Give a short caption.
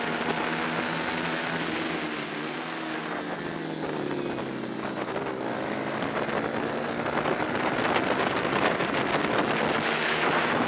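Onboard sound of a 125 cc four-stroke racing motorcycle engine at race pace.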